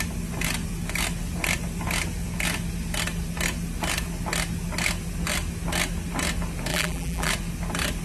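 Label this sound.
ratchet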